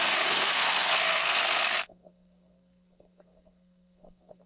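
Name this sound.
toy truck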